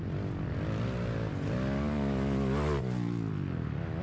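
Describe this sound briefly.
Youth race quads' engines revving hard and easing off as the ATVs pass one after another, their pitch climbing and dropping over and over.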